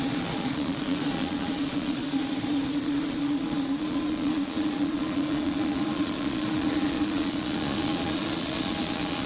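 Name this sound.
jet engine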